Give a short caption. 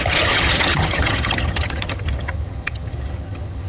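Plastic wrapping crinkled and rustled by hand in bursts as a new receiver is unpacked from its cardboard box.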